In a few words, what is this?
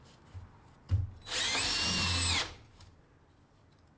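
cordless drill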